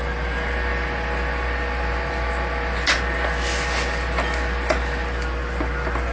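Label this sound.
room hum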